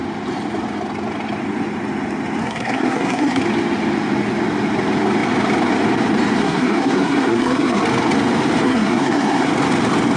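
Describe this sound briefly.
A freight train hauled by two Class 37 diesel locomotives.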